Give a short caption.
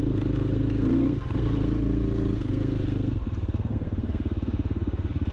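KTM 350 XC-F dirt bike's single-cylinder four-stroke engine running under load on a trail ride, the revs rising and falling with the throttle.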